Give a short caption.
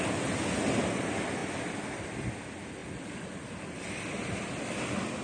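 Sea surf washing in over shoreline rocks: a continuous rushing wash that swells several times as waves break and foam among the boulders.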